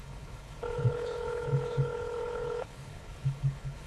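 A telephone ring-back tone: one steady beep of about two seconds, starting about a second in, from a mobile phone held to the ear while a call waits to be answered. Soft low thumps sound irregularly underneath.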